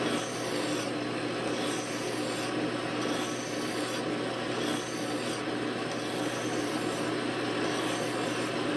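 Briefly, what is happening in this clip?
Atlas metal lathe switching on and running steadily as it turns a steel lathe spindle, with a flat hand file rubbing against the spinning spindle to clean it up.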